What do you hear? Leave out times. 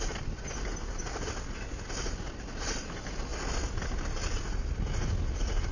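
Canadian Pacific double-stack intermodal container train rolling past.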